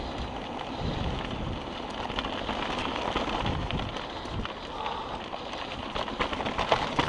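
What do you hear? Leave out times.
Mountain bike riding down a rocky dirt singletrack: a steady rush of tyres over loose gravel and rock, with frequent clicks and rattles from the bike and a low rumble.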